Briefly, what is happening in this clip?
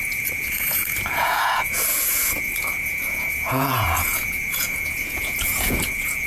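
Biting and chewing of sour cermai (Otaheite gooseberries), heard as many scattered sharp mouth clicks, over a steady high-pitched insect drone.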